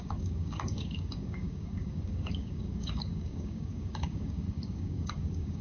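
Thick coconut milk pouring from a tin into a glass bowl of batter: soft, wet gurgling with scattered small clicks, over a steady low hum.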